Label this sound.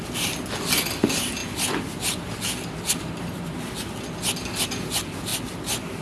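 grooming rake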